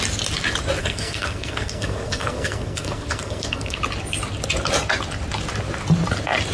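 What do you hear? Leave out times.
Welsh corgi chewing and biting into a whole raw chicken: irregular wet crunches and clicks of teeth.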